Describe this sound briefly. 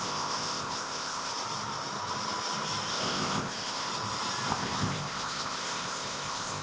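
A wheel loader's diesel engine running steadily as it loads iron sand into a trailer dump truck, heard as an even rushing noise.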